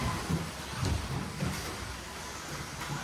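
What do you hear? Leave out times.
Electric 2WD radio-control buggies racing, their motors whining and rising and falling in pitch as they speed up and slow down, with scattered knocks from the cars on the track.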